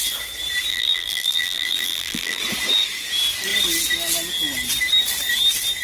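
Fishing net with plastic floats being dragged and handled over sand and seaweed, giving scattered rustles, scrapes and light clicks.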